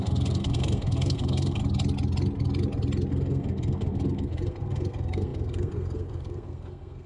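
An engine running steadily with a fast, even pulse, fading out near the end.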